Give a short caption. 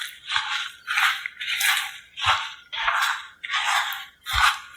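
Silicone spatula stirring corn starch into mashed potato in a ceramic bowl.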